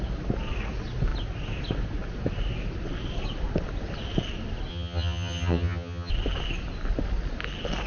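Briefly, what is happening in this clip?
Outdoor ambience.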